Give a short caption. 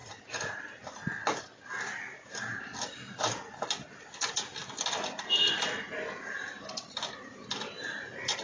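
Irregular sharp metallic clicks and clinks of a spanner working the bolts that hold the stator of an LG front-load washer's direct-drive motor.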